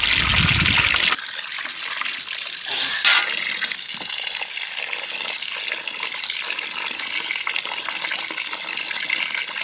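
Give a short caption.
Water running steadily, pouring and splashing, as when washing food or filling a pot.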